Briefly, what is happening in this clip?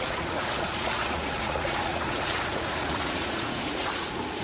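Wind buffeting the microphone over water rushing along the hull of a small sailboat under way, a steady noise.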